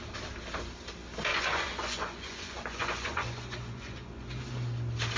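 Pages of a large picture book being turned and handled: several short paper rustles, the loudest cluster about a second in.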